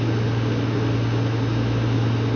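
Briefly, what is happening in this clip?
Steady electrical appliance hum: a strong low drone with an even hiss above it, unchanging throughout.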